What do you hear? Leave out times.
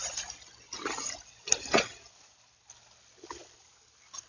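Footsteps brushing through wet grass and weeds on a paddy bund.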